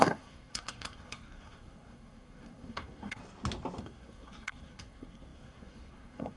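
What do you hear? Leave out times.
Metal hand tools and loose engine parts clinking against the bare aluminium of a Honda 125 SOHC engine as a ring spanner works its bolts: scattered light clicks and clinks.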